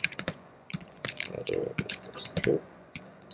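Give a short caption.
Typing on a computer keyboard.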